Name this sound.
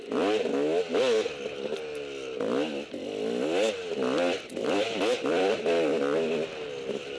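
dirt bike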